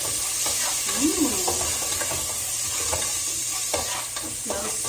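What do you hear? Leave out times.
Garlic and onions sizzling in a pot as they sauté, stirred with a spoon.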